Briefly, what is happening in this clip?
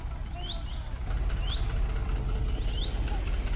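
Diesel tractor engines running under load, towing a loaded trolley that is stuck in mud.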